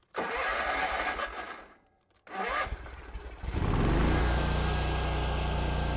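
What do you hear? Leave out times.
Kubota Z122R zero-turn mower engine running smoothly with the choke off, now that a new fuel filter has cured its fuel starvation.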